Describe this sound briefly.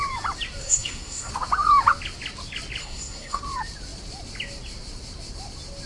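Young Royal Palm and Broad Breasted White turkeys calling while foraging.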